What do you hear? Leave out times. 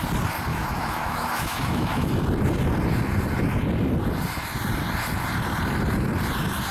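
Radio-controlled scale LongRanger helicopter running steadily as it lifts off and flies, its motor and rotor blades making a continuous drone.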